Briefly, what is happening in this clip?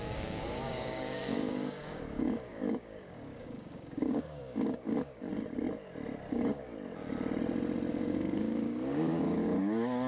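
Yamaha YZ125 two-stroke dirt bike engine being ridden hard. The rider blips the throttle on and off in short bursts.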